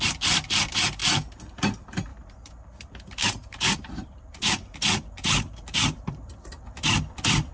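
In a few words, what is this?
hand tool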